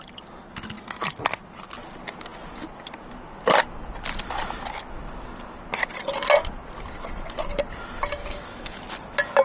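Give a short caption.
Hands handling small metal camp cookware, a pot lid and an aluminium beer-can burner: a string of light clinks and knocks.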